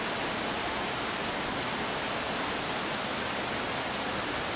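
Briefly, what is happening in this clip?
Tall man-made indoor waterfall pouring down a planted tower: a steady, unbroken rush of falling water.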